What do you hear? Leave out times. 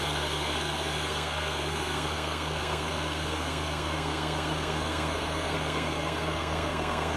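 Heavy diesel earthmoving machine running steadily under load.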